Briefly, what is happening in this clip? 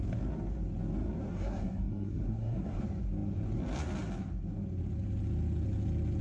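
Ducati Panigale V4's 90-degree V4 engine running through an SC Project titanium exhaust, idling with the revs raised and dropped a few times.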